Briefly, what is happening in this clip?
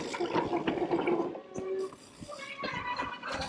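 Mountain bike rolling down a leaf-covered dirt trail: tyres running over the leaf litter, with rattles and knocks from the bike over the bumps.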